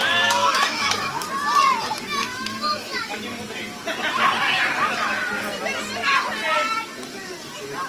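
Young children shouting and calling out excitedly, many high voices overlapping, just after a goal has gone into the net; the noise eases a little near the end.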